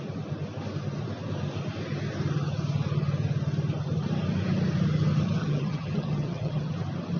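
Steady rain falling on a wet road, with the engine hum and tyre swish of motorbikes passing through the water, swelling about three to six seconds in.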